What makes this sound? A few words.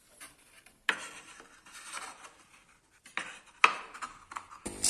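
router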